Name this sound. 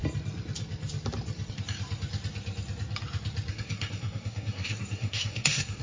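spoon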